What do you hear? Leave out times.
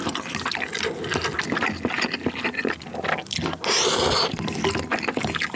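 Close-miked slurping of instant ramen noodles from a bowl of broth, in a few loud slurps.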